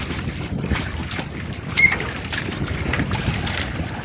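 Wind buffeting the microphone over the wash of open sea around a small outrigger boat, with a few light clicks and a brief high squeak about two seconds in.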